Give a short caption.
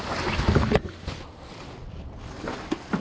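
Hands rummaging through a cardboard box of craft supplies: plastic packaging, foam inserts and cardboard rustling and knocking in uneven bursts, with scattered sharp clicks.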